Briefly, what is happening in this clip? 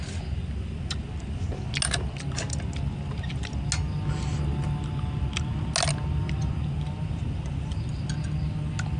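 Scattered sharp clinks of snail shells knocking against a metal wok as cooked snails are picked out of the pan, about eight in all, over a steady low hum.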